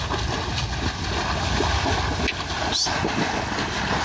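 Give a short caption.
Wind rumbling on the microphone, with indistinct voices in the background.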